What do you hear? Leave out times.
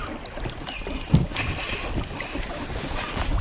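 Small waves lapping and sloshing against the hull of a small boat rocking on the water, with wind on the microphone and scattered light knocks.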